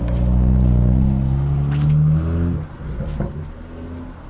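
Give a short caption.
A straight-piped BMW 840i's turbocharged straight-six exhaust pulling away under acceleration. The engine note climbs, drops back, and climbs again in three pulls.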